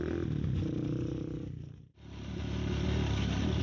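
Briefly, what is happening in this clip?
450-class sport quad's single-cylinder four-stroke engine running under throttle, revving up and easing off.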